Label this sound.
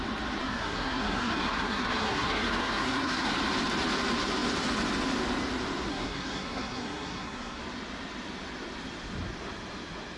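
freight train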